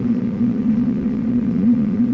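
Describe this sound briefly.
Steady low hum with a few constant tones and an even hiss, the background drone of an old audiocassette lecture recording.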